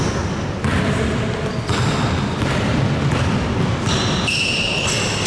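A basketball bouncing on the court during a game: several bounces at uneven intervals over a steady background of game noise.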